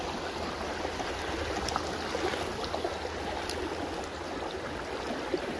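Creek water rushing steadily over shallow riffles and rocks.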